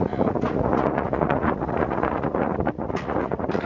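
Wind buffeting the microphone over the rush of sea water along the hull of a sailing ship under way. It is a loud, steady rush that eases a little about three seconds in.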